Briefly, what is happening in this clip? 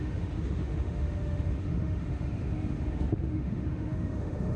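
Diesel engine of a single-drum soil compaction roller running steadily at a distance, over a constant low rumble.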